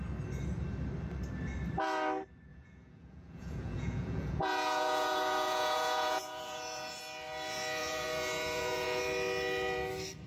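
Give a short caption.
BNSF diesel freight locomotive sounding its horn.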